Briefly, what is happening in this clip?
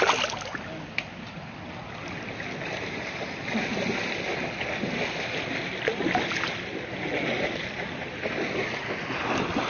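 Shallow river water running and splashing, with a few sharper splashes or knocks.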